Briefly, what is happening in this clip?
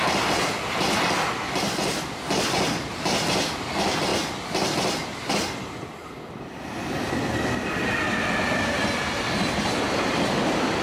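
Freight train container wagons passing close by at speed.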